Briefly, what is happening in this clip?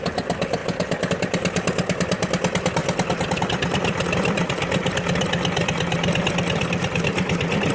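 Several vintage Svoboda tractors' single-cylinder engines running as they drive past, a rapid, even beat of firing strokes.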